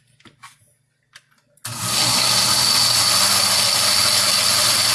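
Countertop blender switched on about two seconds in and running steadily, grinding Oreo biscuits and milk into a paste. Before it starts, a few light clicks as the lid is pressed on.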